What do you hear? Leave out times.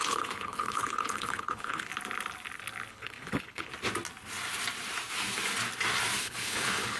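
Hot water poured from an electric kettle into a ceramic mug, a hissing, splashing stream.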